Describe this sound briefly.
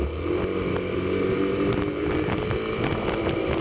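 Motorcycle engine running under way along a road.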